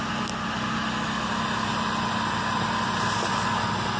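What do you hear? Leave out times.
Pressure-washing rig's engine running at a steady speed, a continuous drone.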